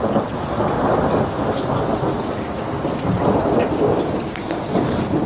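Thunder rumbling in a long, steady roll with no sharp crack, with rain falling.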